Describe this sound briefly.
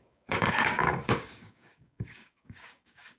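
Kitchen clatter of cookware and utensils: a few knocks and clinks.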